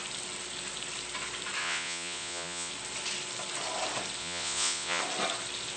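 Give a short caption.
Chicken sizzling in oil and spice masala with freshly added ground tomato in a nonstick wok, a steady frying sizzle.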